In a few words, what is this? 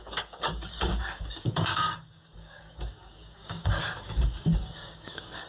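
door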